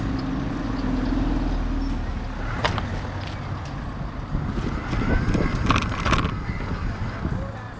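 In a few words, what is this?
bus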